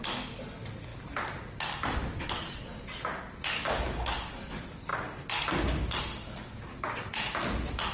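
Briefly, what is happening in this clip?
Table tennis ball struck by rackets and bouncing on the table in a rally: a run of sharp, irregular clicks that ring in a large sports hall.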